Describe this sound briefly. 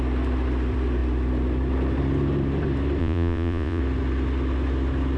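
Can-Am Ryker 900's three-cylinder engine running under way at a steady cruise.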